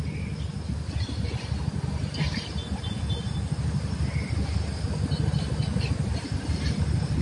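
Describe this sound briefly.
A steady low rumble like a running engine.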